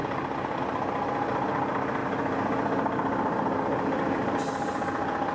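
Pickup truck's engine idling steadily.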